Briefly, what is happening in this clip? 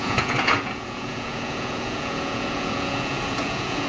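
Hitachi hydraulic crawler excavator's diesel engine running steadily under load while it digs soil and swings to load a dump truck, with a few sharp metallic clanks from the bucket and boom.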